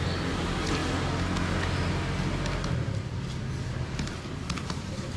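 A motor vehicle engine runs steadily close by with a low hum. A few faint sharp clicks come near the end, from calculator keys being pressed.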